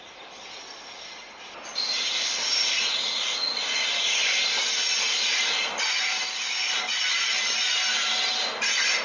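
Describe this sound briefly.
A Great Western Railway HST with Class 43 power cars running slowly past at the platform, rumbling over the rails with high-pitched squealing from its wheels.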